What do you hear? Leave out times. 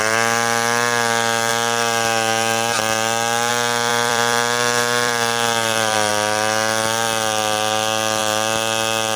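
Stihl 070 two-stroke chainsaw running at full throttle while ripping lengthwise along a coconut palm log.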